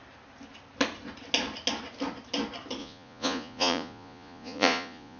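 Table knife and fork clinking and scraping against a ceramic plate while cutting cooked liver: about ten sharp, irregular clicks starting about a second in, the loudest near the end.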